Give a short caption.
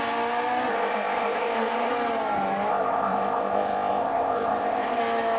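Suzuki GSX-R1000's inline-four engine held at high, steady revs during a burnout, spinning the rear tyre on the pavement.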